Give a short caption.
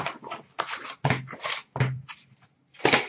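Plastic wrap and cardboard packaging of a sealed trading card box being cut, torn and handled, crinkling and rustling in irregular bursts.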